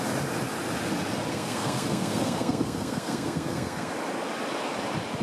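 Ocean surf breaking and washing up the beach, with wind buffeting the microphone in gusts.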